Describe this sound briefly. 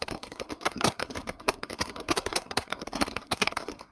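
Several M17 9mm pistols firing rapidly at once, shots overlapping into a dense crackle of gunfire.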